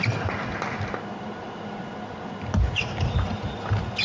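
Table tennis ball knocking sharply off rackets and the table in a doubles rally, with a lull of over a second before play picks up again with a heavier thump and a run of quick knocks. Shoes squeak on the court floor as the players move.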